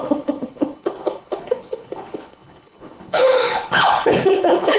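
Two children laughing and giggling, one of them with a mouth full of marshmallows. The laughter dies down to a short hush a little past halfway, then starts again loudly.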